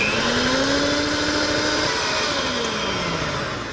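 Electric hand mixer starting up and beating a thick cream cheese mixture in a glass measuring jug. Its motor whine rises in pitch as it gets going, holds, then drops in pitch and eases off over the last couple of seconds.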